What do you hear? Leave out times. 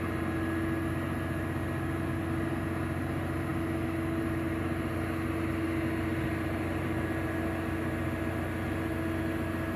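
Refuse collection truck's diesel engine idling steadily, with a steady hum over the engine note and no loud knocks or bangs.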